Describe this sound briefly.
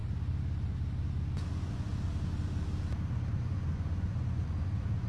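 Steady low rumble of a car driving, as heard inside the cabin.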